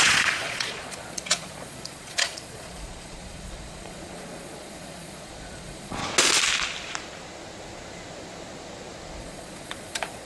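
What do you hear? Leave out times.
Rifle shots on a covered range.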